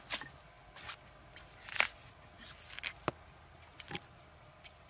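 Large knife cutting through a fresh yucca flower stalk on a slate slab: a series of sharp, irregular cuts and knocks as the blade goes through the stalk and strikes the stone, the loudest about two seconds in.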